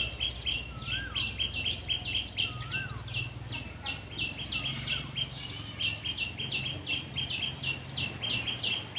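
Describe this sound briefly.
Yellow-vented bulbul nestlings begging while a parent feeds them at the nest.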